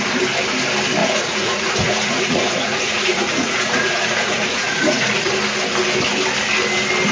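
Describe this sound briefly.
Water running steadily into a bathtub.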